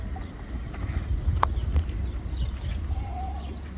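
Wind buffeting the microphone: a rough, uneven low rumble. A sharp click comes about one and a half seconds in, and there are a few faint short chirps.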